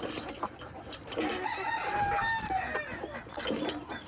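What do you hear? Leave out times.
Chickens clucking while pecking at green feed in a wire feeder.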